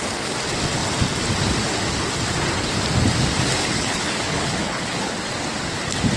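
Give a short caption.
Sea waves washing and swirling among coastal rocks, a steady rush of surf.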